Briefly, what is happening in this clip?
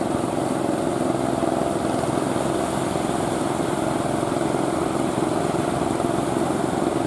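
Engines of wooden outrigger fishing boats running steadily as the boats push through the surf, over the rushing wash of large breaking waves.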